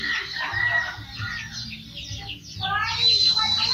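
Birds chirping and calling in quick short notes, chickens among them, with a faint low hum underneath.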